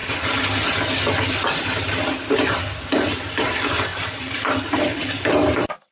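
Wooden spatula stirring mashed boiled potatoes into a sizzling tomato-onion masala in a nonstick pan, with a steady sizzle and several sharp knocks of the spatula against the pan. The sound cuts off suddenly about five and a half seconds in.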